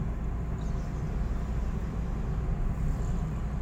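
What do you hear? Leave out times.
Steady engine and tyre rumble of a moving car heard inside its cabin.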